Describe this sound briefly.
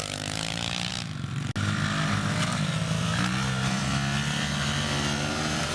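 Small single-cylinder four-stroke pit bike engines, a Kawasaki KLX110 and a Honda pit bike, revving hard and easing off as they ride around a grass track, the pitch rising and falling over and over. The sound breaks off abruptly for a moment several times.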